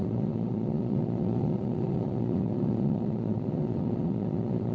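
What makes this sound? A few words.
engine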